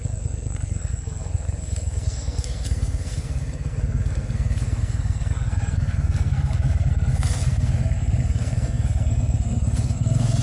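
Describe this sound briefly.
A small engine running steadily, getting gradually louder, with a few light knocks along the way.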